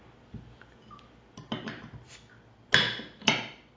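Glass beer bottle and metal bottle opener handled on a table: a few light knocks, then two sharp metallic clacks about half a second apart near the end as the opener is set on the crown cap and prises it loose.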